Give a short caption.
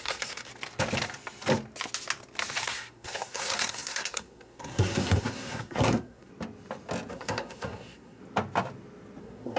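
Freezer drawers being pulled out and pushed shut while plastic-bagged food and containers are handled: irregular clicks, knocks and crinkling rustles.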